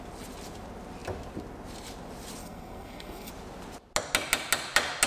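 A few faint clicks, then, after a brief dropout about four seconds in, a quick series of hammer blows, about five a second, on the old axle nut threaded onto the end of the front CV axle, knocking the axle back into the hub.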